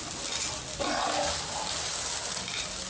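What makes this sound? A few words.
stir-frying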